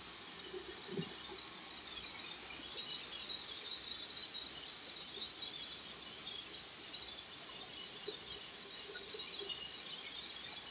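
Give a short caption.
Tractor-driven corn sheller running, with a steady high-pitched squealing whine.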